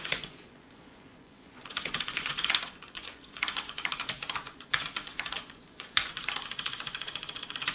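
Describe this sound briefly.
Fast typing on a computer keyboard, in runs of rapid keystrokes broken by short pauses.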